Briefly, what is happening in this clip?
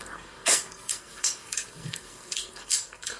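Crisp cracks and crunches of KFC fried chicken being torn from the bucket and chewed.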